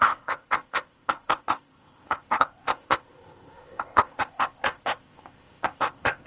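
A domestic hen clucking: runs of short, quick clucks with brief pauses between them. Near the end comes one louder, longer squawk.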